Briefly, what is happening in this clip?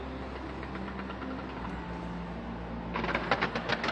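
Fireworks going off over a steady low rumble.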